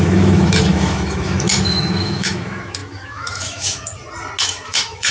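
A metal spoon clinking against a glass serving bowl while someone eats, with a quick run of sharp clinks near the end. A low, muffled rumble close to the microphone fills the first half.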